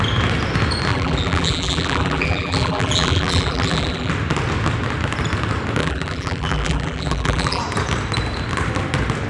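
Several basketballs being dribbled on a gym court: many overlapping bounces, with short high sneaker squeaks among them.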